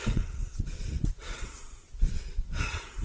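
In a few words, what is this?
breathing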